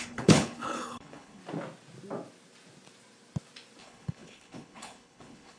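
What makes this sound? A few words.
knock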